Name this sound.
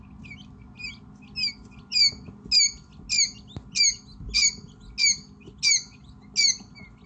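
quail chick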